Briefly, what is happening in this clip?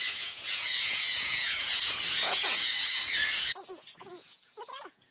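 A flock of pet parrots, macaws, cockatoos and conures among them, screeching loudly and harshly.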